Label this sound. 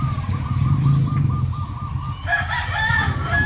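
rooster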